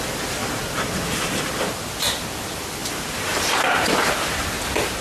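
A few scattered faint clicks and knocks against quiet room tone, the loudest cluster about four seconds in.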